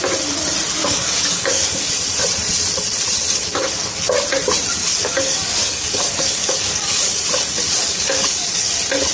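Wooden spatula stirring and scraping a turmeric onion-and-chicken mixture frying in a nonstick pot: a steady sizzle of frying with irregular knocks of the spatula against the pan.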